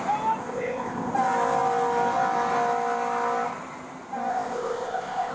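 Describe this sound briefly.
A house exploding close by.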